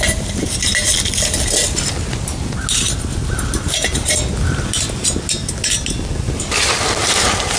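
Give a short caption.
Light metal clinks and taps as the pot stand of a Solo Stove wood-burning camp stove is handled and set onto the lit stove, with sticks pushed in among the fuel.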